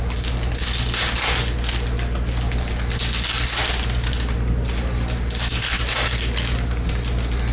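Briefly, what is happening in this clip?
Trading-card pack wrappers being torn open and crinkled, with cards being handled, in irregular bursts of crinkling all through. A steady low hum runs underneath.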